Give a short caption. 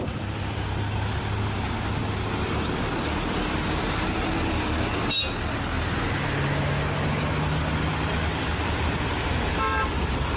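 Heavy diesel trucks, Mitsubishi Fuso and Hino among them, pulling slowly up a steep grade under load, making a steady low engine drone, with other road traffic passing.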